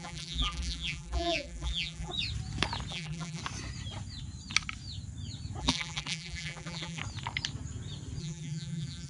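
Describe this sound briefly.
Chickens peeping: a rapid, continuing run of short, high, falling chirps over a low rumble. Occasional sharp clicks from a metal spoon against the bowl and tray.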